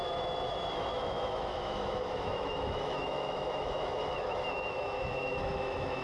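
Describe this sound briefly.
Motorcycle engine running under way, its pitch rising and falling as the throttle and road speed change, over steady wind noise.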